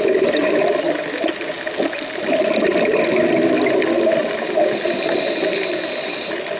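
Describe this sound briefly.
Muffled underwater ambience picked up by a submerged camera, with a scuba regulator's breathing.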